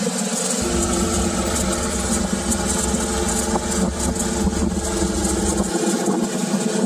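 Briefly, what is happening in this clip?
Motorcycle engine running at low speed.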